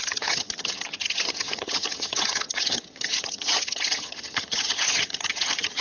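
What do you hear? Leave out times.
Hockey trading cards and their pack wrapper rustling and crinkling as gloved hands sort through them, a steady run of small crackles.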